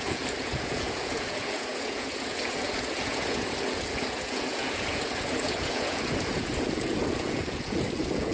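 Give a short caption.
Heavy storm rain falling steadily, a continuous rushing hiss.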